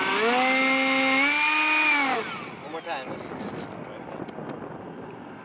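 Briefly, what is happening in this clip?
80mm electric ducted fan of an RC F-86 jet.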